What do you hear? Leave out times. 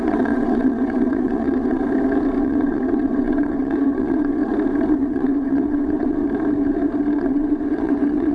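Steady rumble and rattle of a bicycle ride, with wind noise, picked up by a bicycle-mounted action camera.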